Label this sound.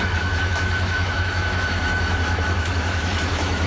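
locomotive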